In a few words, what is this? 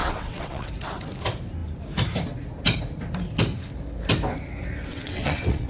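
foot valve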